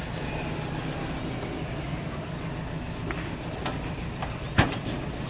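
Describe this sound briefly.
Roadside ambience of a steady, high-pitched insect drone with scattered short bird chirps and a faint low hum.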